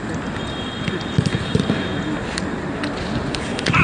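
Two sharp thuds of a football being struck, about a third of a second apart, followed by a few lighter knocks, over faint voices.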